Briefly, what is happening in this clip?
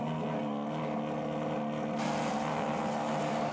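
Subaru Impreza WRC S14's turbocharged 2.0-litre flat-four engine running at low revs while the car moves slowly.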